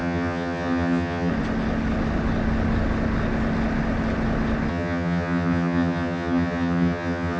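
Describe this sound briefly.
A large diesel engine running at a steady speed with an even drone.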